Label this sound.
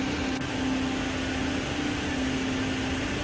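waterfall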